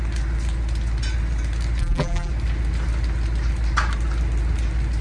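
House fire burning fiercely, with scattered crackles and pops over a steady low rumble.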